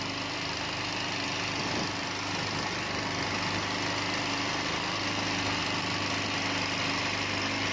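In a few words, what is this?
motor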